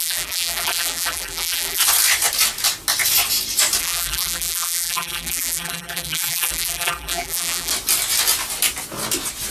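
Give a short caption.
Foil wrapper of a Panini Illusions trading-card pack crinkling in a fast, irregular run of crackles as gloved hands tear it open and handle it.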